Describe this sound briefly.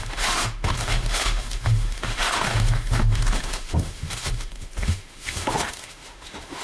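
Foil-wrapped hockey card packs crinkling and rustling as they are handled, pulled out of their cardboard box and stacked, with small knocks of cardboard among them.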